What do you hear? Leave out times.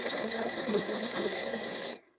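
A small power grinder's spinning disc grinding a steel pliers jaw held in a vise.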